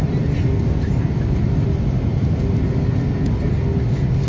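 Cabin noise inside an Airbus A330-200 flying low on approach: a steady low rumble of the engines and rushing air, with a faint even hum above it.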